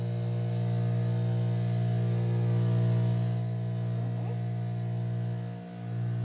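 Cotton candy machine's motor humming steadily as its spinner head turns, with floss being wound onto a paper cone. The hum dips briefly about five and a half seconds in.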